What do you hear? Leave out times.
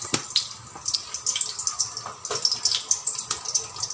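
Mustard seeds sizzling and popping in hot oil in a wok, with irregular sharp pops over a faint sizzle.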